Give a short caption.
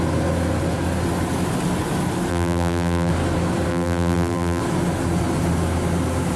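Kubota DC105X combine harvester's diesel engine running steadily, a constant loud low drone.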